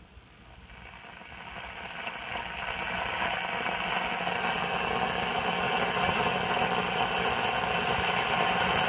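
Zenith 9S-262 tube radio coming up after switch-on: static hiss from its speaker swells over a few seconds as the set warms up, then holds steady with a faint hum underneath, no station coming through.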